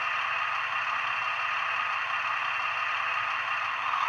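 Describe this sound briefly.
Diesel engine sound from an ESU LokSound 4 sound decoder in a Fleischmann BR 212 model locomotive, played through the model's small loudspeaker, with little low end.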